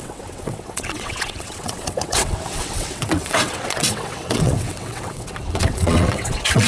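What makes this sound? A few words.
water splashing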